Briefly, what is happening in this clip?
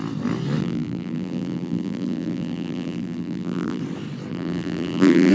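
Dirt bike engines, a 2013 KTM 250 SX-F four-stroke single among them, revving up and down over and over, the pitch climbing and dropping with throttle and gear changes.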